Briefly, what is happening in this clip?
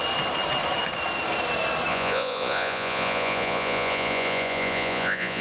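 Treadmill running under a jogger.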